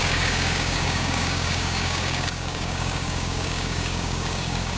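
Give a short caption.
Engine of a 1965 Volvo BM SM 661 'Stor-Nalle' forwarder running steadily under load as it pushes through deep snow.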